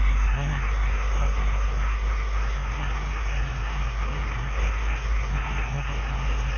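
A vehicle engine idling steadily: an even, unbroken low hum.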